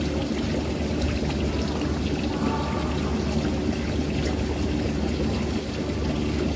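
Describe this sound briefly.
Water pouring steadily into a pond, a continuous splashing flow with a low steady hum underneath.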